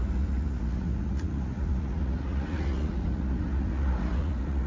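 Old truck's diesel engine running steadily, its exhaust sound deep and low.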